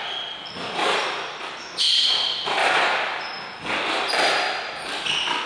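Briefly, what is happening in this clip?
A squash rally.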